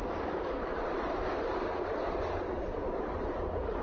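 SEPTA Market-Frankford Line train car in motion between stations, heard from inside the car: the steady running noise of the wheels on the rails.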